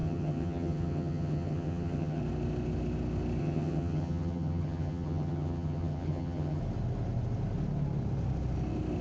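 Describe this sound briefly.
Interior of a MAZ-203 city bus on the move: steady engine drone and road noise in the passenger cabin, the engine's hum dropping away and picking up again a couple of times as the bus changes speed.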